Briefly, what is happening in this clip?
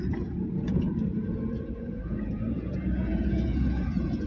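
Car on the move, heard from inside the cabin: a steady low rumble of engine and road noise.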